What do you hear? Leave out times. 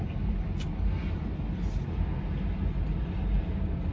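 Low, steady rumble of a passing train.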